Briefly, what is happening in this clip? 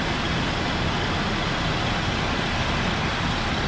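Jet engines of a jetBlue Airbus A320 at takeoff power: a steady, wide rushing roar as it rolls and climbs out.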